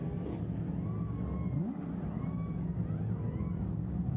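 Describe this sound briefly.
Race car engines running in a pit lane: a steady engine drone.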